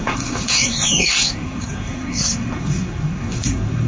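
Light clicks and taps of cardboard jigsaw puzzle pieces being handled, over a faint steady low hum. About a second in comes a brief high squeak that falls in pitch.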